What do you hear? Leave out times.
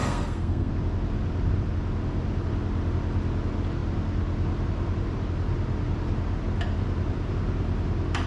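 A steady low hum of running machinery, with three short sharp clicks of hand tools.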